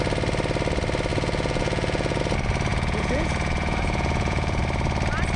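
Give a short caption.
Small fishing boat's engine running steadily with a thudding, machine-like beat.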